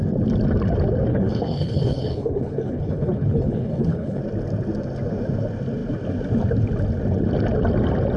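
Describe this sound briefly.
Scuba regulator breathing heard underwater.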